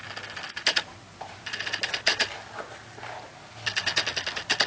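Leather boot upper and lining creaking and squeaking as they are squeezed and pulled by hand. The creaks come in quick rattling runs: one about a second in, a longer one around two seconds, and another near the end.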